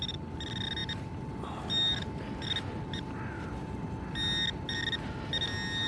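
Handheld metal-detecting pinpointer beeping as it is probed through loose soil in a dug hole. The beeps are short and scattered at first, then come in quick, near-continuous runs in the second half: the probe is picking up a buried metal target.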